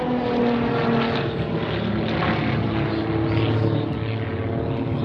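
Propeller airplane flying past, its engine note dropping in pitch as it goes by during the first second or so, then running on steadily.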